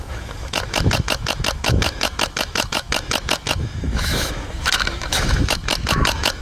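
Airsoft rifle firing rapid strings of shots, about ten a second: a burst of about three seconds starting half a second in, then a shorter burst near the end.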